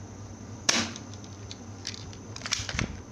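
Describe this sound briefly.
Spring-powered M92A1 airsoft toy pistol being fired.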